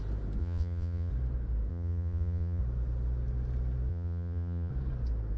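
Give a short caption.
Car driving along, with a steady low engine and road rumble. An engine tone holds steady.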